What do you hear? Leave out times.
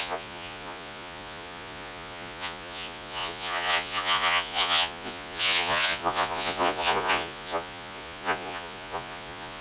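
Paper pages of a ring planner being turned and a clear plastic pocket being handled, with rustling and crinkling and scattered small clicks.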